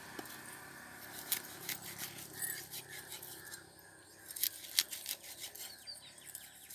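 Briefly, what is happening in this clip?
A large knife chopping a fish into steaks on a chopping block: irregular sharp knocks and scrapes as the blade cuts through and strikes the block.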